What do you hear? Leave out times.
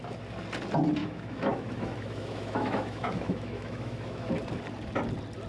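A fishing party boat's machinery runs with a steady low hum, with scattered short knocks and clatter on board.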